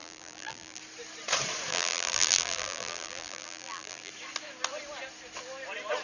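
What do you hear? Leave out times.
A Chesapeake Bay Retriever barks a few short times.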